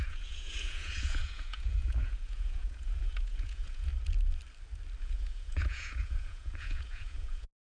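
Wind buffeting the camera microphone of a skier moving downhill, with the hiss of skis sliding over packed snow swelling and fading several times. The sound cuts off abruptly near the end.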